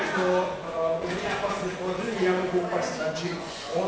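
Speech: a man talking steadily.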